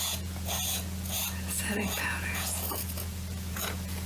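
Plastic screw-top lid of a MAC Prep+Prime loose powder jar being twisted open in several short, scratchy turns about half a second apart, over a steady low electrical hum.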